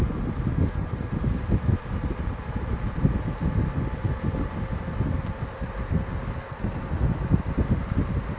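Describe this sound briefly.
Wind buffeting the microphone on a Honda Gold Wing at road speed, with a faint steady hum from the bike's six-cylinder engine underneath.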